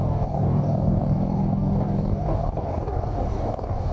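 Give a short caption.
Motorcycle engine running under way, heard from on the bike over a steady rush of wind.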